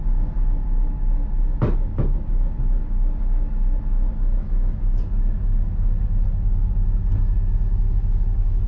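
Steady low rumble of a running vehicle, with two sharp clicks close together about one and a half seconds in.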